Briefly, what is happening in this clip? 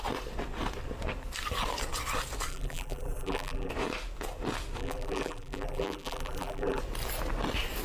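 Crushed ice crunching between the teeth as it is chewed, close to the microphone: a dense, continuous run of crisp, crackling crunches.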